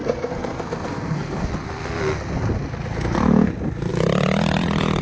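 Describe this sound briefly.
2020 TM 300 EN two-stroke dirt bike engine under riding.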